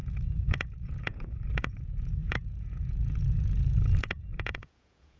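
Car driving on a village road, heard from inside the cabin: a steady low rumble of engine and road noise, broken by several sharp knocks and rattles. The sound cuts off abruptly near the end.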